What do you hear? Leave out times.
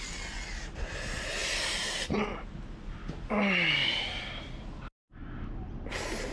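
A man gasping and groaning in pain after hitting his knuckle while undoing a motorcycle's oil drain bolt.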